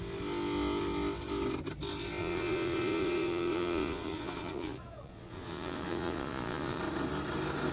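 Electric bench buffing machine running with a steady hum while a plastic tail light lens is polished against its wheel. A little past halfway the sound drops briefly, then comes back rougher and noisier.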